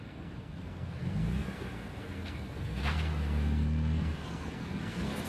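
Car engines running at low revs as cars roll slowly past. The engine note swells briefly about one and a half seconds in, runs louder for about a second and a half from three seconds in, then drops back.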